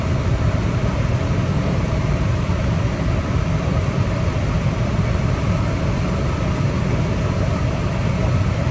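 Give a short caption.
Steady cabin noise inside a car: the engine running and the air-conditioning fan blowing, an even low hum with hiss that does not change.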